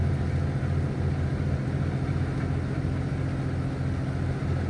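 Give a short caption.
Fendt 942 Vario tractor's engine running steadily under load while it drives a wood chipper, heard close beside the tractor.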